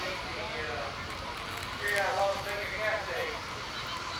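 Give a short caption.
Several people talking in the background as they walk, over a steady low rumble.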